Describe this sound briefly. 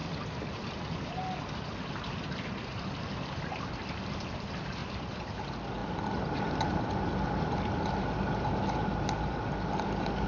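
A steady hiss with a trickling sound.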